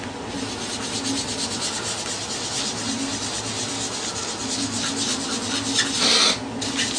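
Foam sponge dauber rubbing ink onto cardstock, a faint soft scrubbing of repeated strokes, with one brief louder swish about two-thirds of the way through.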